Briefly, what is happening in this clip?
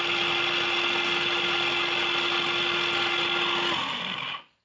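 Small benchtop metal lathe running steadily, its cutting tool turning down a white plastic cylinder on a steel shaft, with a steady high motor whine.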